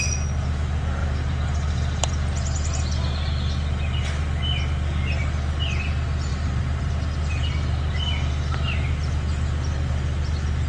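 Short, scattered bird chirps over a steady low hum, which is the loudest sound throughout.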